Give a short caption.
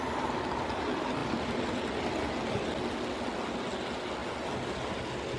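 OO gauge model train running past on the track.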